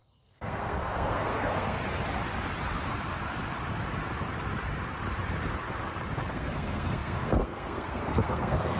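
Wind rushing over the microphone of a camera carried on a moving bicycle, with road noise underneath. It starts suddenly about half a second in and runs steadily, with a few knocks and bumps about seven and a half seconds in.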